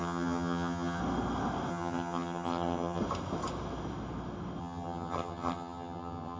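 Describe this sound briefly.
Hull Trains Class 180 diesel multiple unit running past and pulling away.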